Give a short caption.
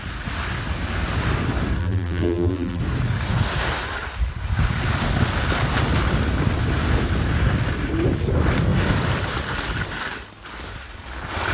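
Wind rushing over a phone's microphone and skis scraping and hissing over mogul-covered snow during a downhill ski run.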